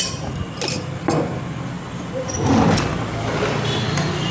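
Scattered clinks and sharp knocks of utensils and containers being handled on a counter, with the loudest knocks about a second in and near the end, over a steady low hum.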